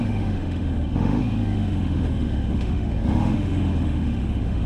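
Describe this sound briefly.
Motorcycle engine heard from the rider's seat.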